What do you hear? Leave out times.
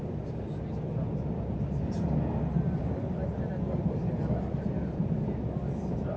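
Train running along the track, heard from inside the carriage: a steady low rumble of wheels and running gear, with a few short high clicks.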